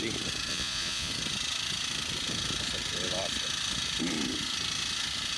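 Small petrol engine of a backpack power sprayer running steadily, with a few short voices over it.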